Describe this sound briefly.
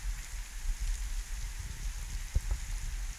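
Steady rain falling, an even hiss with a low rumble underneath and a few faint taps.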